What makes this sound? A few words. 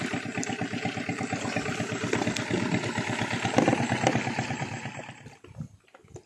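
boat engine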